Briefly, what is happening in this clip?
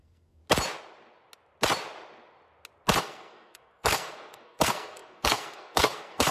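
A CZ Scorpion 9mm pistol fired semi-automatically, about fifteen shots.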